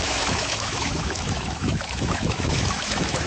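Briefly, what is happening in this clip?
Wind buffeting the microphone, with small waves lapping at the water's edge.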